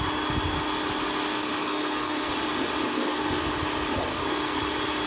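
Small electric pressure washer running steadily, its motor humming under the hiss of the water jet spraying onto wooden bench slats.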